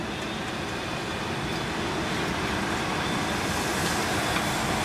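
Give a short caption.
Butter sizzling on a large hot flat griddle (tawa) around a stuffed paratha.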